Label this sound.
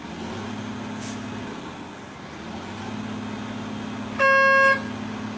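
car horn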